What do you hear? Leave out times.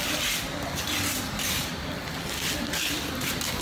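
Scattered short rustles and clicks from a handheld phone microphone being moved and handled, over a low background hum.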